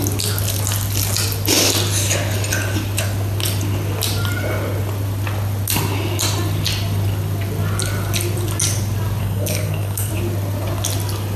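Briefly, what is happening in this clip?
Fingers squishing and mixing rice with kadhi on a steel plate: irregular wet clicks and squelches of eating by hand. A steady low hum runs underneath.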